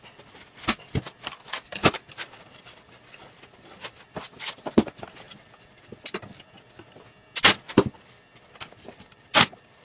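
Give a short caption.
Pneumatic stapler firing staples through fabric into a wooden chair frame.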